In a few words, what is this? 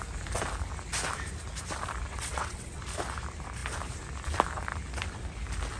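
footsteps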